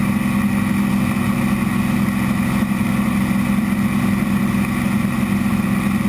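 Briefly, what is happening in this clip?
Zlin aerobatic plane's piston engine and propeller running steadily and loudly, heard from inside the closed cockpit.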